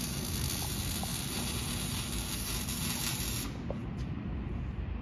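Arc welding on a vehicle's exhaust pipe: a steady crackling hiss from the welding arc that stops about three and a half seconds in, leaving only a low rumble.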